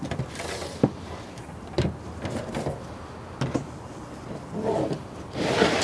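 Light knocks and clinks of pans and utensils being moved around on a prep table, with a louder rustling noise near the end.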